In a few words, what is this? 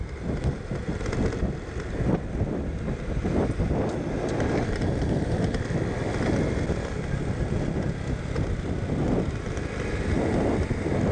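wind noise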